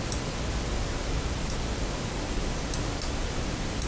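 A handful of faint, sharp computer-mouse clicks, irregularly spaced, as the 3D view is rotated in design software, over faint room hiss.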